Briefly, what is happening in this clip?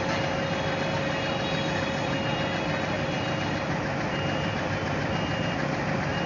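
Diesel locomotive engine running steadily with a constant droning hum.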